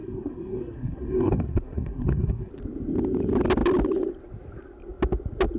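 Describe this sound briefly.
Muffled underwater sound of a submerged camera in a flowing creek.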